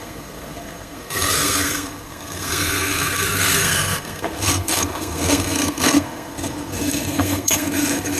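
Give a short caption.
Sheets of printed card rubbed and slid across a cutting mat, a long run of rasping scrapes.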